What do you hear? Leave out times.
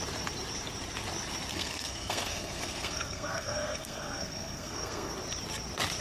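Leaves rustling and shaking as hands pull through litchi tree foliage, with occasional sharp snaps. A steady high whine runs throughout, and a chicken clucks a few times in the background.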